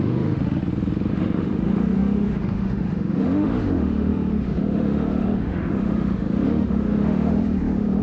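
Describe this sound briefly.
Dirt bike engine running under constantly changing throttle as the bike is ridden over a rough trail, its pitch rising and falling.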